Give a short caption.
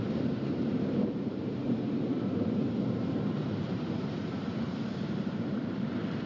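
Automatic tunnel car wash equipment working over the car, heard from inside the cabin.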